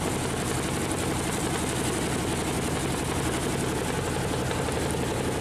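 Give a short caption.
Fishing boat's engine running under way, loud and steady with an even low pulsing, mixed with the rush of water churning in the wake.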